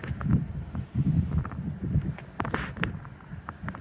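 Wind buffeting the microphone as an uneven low rumble, with a few light clicks and knocks from handling.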